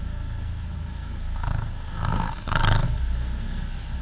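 Off-road 4x4 engine running with a steady low rumble, heard from inside the cab. About two to three seconds in, three short, louder surges come through, the last one the loudest.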